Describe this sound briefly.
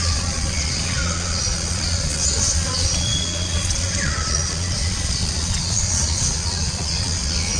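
Outdoor woodland ambience: a steady high insect drone over a low background rumble, with scattered short falling chirps and calls and a couple of faint clicks.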